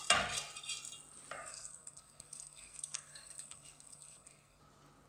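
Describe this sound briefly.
Washed rice being poured and shaken out of a perforated aluminium colander into a steel pot of simmering curry water, with scattered clinks and knocks of the metal colander against the pot.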